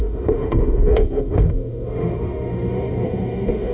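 Muffled underwater sound through an action camera's waterproof case submerged in a reef aquarium: a steady low hum and rumble, with three or four sharp knocks of the hand-held case in the first two seconds, the loudest about one and a half seconds in.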